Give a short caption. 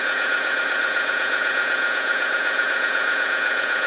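Oil-film friction test machine running: its electric motor drives a rotating steel part against a test sample in motor oil heated to 100°C, giving a steady high-pitched whine.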